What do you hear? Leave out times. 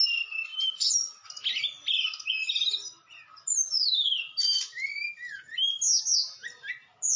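Caged hill blue flycatcher and SRDC (sikatan rimba dada coklat, a jungle flycatcher) singing against each other in a duel: rapid, overlapping whistled and warbled phrases with almost no pause, over a faint steady hum.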